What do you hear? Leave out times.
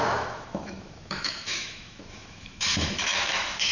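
Lead came being trimmed and worked around a glass pane with a glazier's knife and hand tool on a wooden bench: irregular knocks, taps and short scrapes of metal on lead and wood. This is the trimming of the came and the tamping of its freshly cut end.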